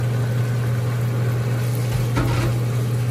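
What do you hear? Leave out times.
Chicken curry masala sizzling and bubbling in a pot as chicken pieces are tipped in and stirred, over a steady low hum.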